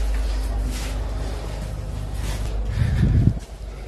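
Low rumble of wind and handling noise on a phone microphone while walking down carpeted stairs, with soft, faint footsteps. A brief low muffled thump about three seconds in.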